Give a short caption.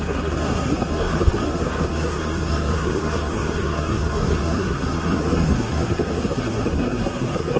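Motorcycle engine running steadily while riding, a continuous hum without pauses.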